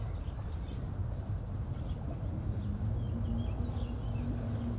i stopped to record a creaking tree just above the riverside path, but the recording was quickly dominated by a jetskier flying back and forth and back and forth under the nearby bridge
Maribor, Slovenia